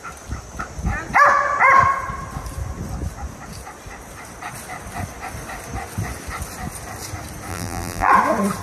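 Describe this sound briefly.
Dog barking in short, sharp barks.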